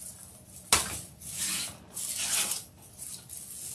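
Deco mesh and raffia rustling and crinkling as a wreath is turned over and handled, with a sudden knock about a second in.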